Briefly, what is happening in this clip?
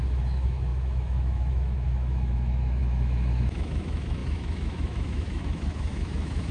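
An engine running steadily at idle over the wash of surf.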